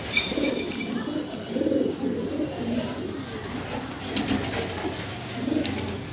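Racing homer pigeons cooing, a string of low, repeated coos.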